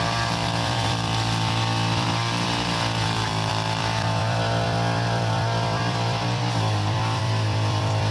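Small petrol brush cutter engine running steadily at cutting speed as it trims weeds, its note shifting slightly about six and a half seconds in.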